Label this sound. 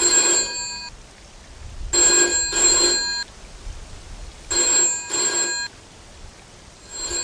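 telephone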